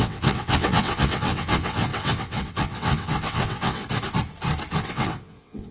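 A peeled raw potato rubbed quickly up and down a metal box grater, a fast, even run of rasping strokes that stops about five seconds in.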